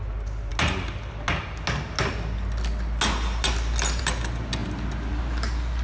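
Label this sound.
truck tailgate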